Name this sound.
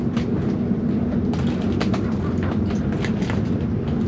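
background rumble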